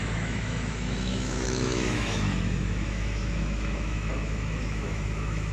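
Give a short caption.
Diesel engine of a pontoon-mounted Hitachi excavator running steadily as it works its hydraulic boom and bucket in the water.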